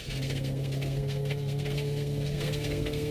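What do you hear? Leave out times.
Subaru rally car's flat-four engine running hard, heard from inside the cabin.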